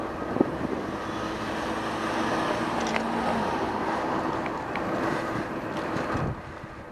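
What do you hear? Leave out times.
Bicycle rolling along an asphalt road, heard from a camera mounted on the bike: steady tyre and wind noise on the microphone, with a few sharp knocks.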